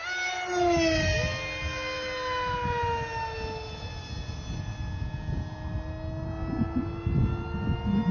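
RC model jets' fans whining overhead in flight. The pitch rises sharply as one passes close, about half a second in, then falls slowly as it draws away, while a second, steadier whine carries on beneath. A gusty low rumble runs underneath.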